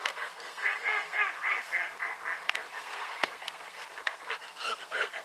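Ducks quacking: a quick run of short, evenly repeated calls, about four a second for a couple of seconds, then scattered calls. A sharp click about three seconds in.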